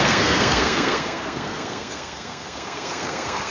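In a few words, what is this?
ocean waves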